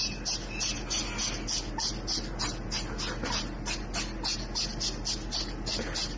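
Hawk-headed parrot nuzzling and nibbling at a man's face: faint, rhythmic scratchy hissing, about three short strokes a second.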